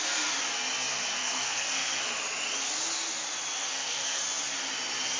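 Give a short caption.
Electric angle grinder with a polishing wheel running against a stainless steel handrail, a continuous high whine that wavers up and down in pitch as the wheel works the rail.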